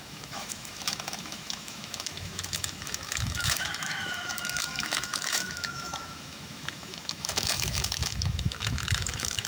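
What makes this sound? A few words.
plastic bag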